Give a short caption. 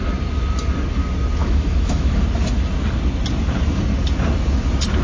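Diesel freight locomotives passing close by, their engines a steady low rumble that grows louder as they draw near.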